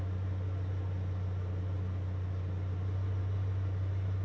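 1999 Dodge Ram 2500's Magnum V10 engine idling steadily with a deep, even drone, heard from inside the cab while the clutch is held in and the truck is put into gear.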